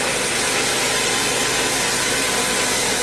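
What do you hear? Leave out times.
Large band saw ripping lengthwise through a huge mahogany log: a steady, loud sawing noise with the machine's hum underneath.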